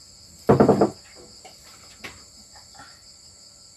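Crickets chirring steadily in a high, even drone. About a second in, a short, loud vocal sound cuts in briefly, and a faint click follows about a second later.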